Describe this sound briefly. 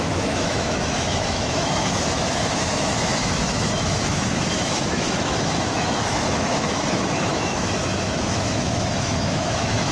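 CSX intermodal freight train of trailer and double-stack container cars passing close by: steel wheels rolling along the rails, loud and steady.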